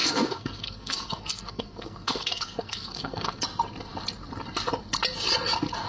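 Close-miked mukbang eating sounds: a man gnawing and sucking on a small turtle in sauce, with irregular wet smacks and mouth clicks.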